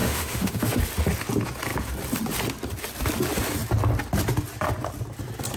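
Cardboard boxes and packaging rustling and knocking as they are rummaged through by hand, an irregular jumble of rustles, taps and thumps.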